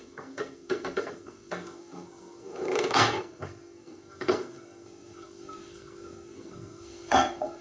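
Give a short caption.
Glass bowl and glass serving plate knocking and clinking against each other and on a granite countertop as a set pudding is turned out of the bowl. A handful of sharp knocks.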